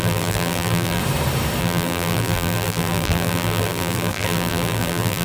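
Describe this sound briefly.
Steady low hum of an electric hob and its fan under a covered pot of vegetables simmering in coconut milk. A few soft clicks come through.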